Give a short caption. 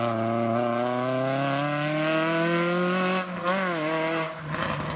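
Renault Clio rally car's engine at full throttle.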